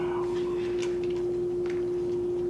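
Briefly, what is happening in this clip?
Close-up eating sounds.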